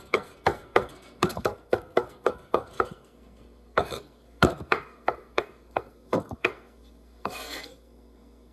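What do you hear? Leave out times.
Chef's knife chopping hard-boiled eggs on a wooden cutting board.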